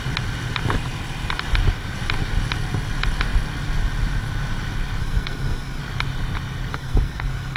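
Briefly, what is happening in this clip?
AJS Tempest Scrambler 125 motorcycle's single-cylinder engine running steadily at road speed, heard from a camera on the moving bike. Sharp clicks and knocks are scattered throughout.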